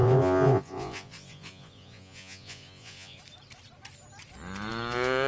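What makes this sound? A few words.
cow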